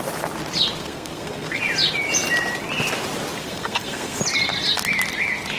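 Common blackbird singing in the background: several short fluting, warbling phrases with sliding notes, separated by brief pauses.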